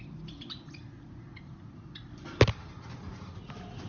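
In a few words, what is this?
rooster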